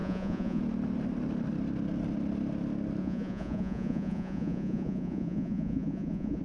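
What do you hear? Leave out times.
Briggs & Stratton LO206 single-cylinder four-stroke kart engine running hard at racing speed, heard close up from the kart itself.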